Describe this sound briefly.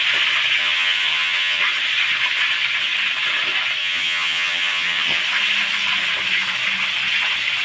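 Hot oil in a wok sizzling loudly as pieces of boiled, still-wet chicken go in to fry.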